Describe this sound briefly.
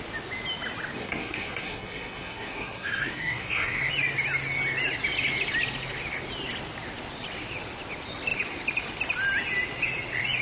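Small birds chirping and singing in quick, short calls over faint outdoor background noise, with a faint low steady hum that comes and goes.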